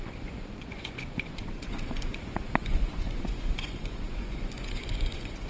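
Scattered sharp ticks and clicks, with one louder knock about two and a half seconds in and a cluster of faint ticks near the end, over a steady low rumble of wind and handling noise on a body-worn GoPro action camera.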